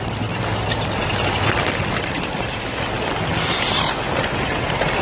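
Water trickling and splashing, with scattered small knocks, as a lioness drags a greater kudu carcass through the shallows.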